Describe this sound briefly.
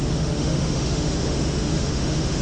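Helicopter in flight, its engine and rotor making a steady, unbroken drone heard from inside the cabin.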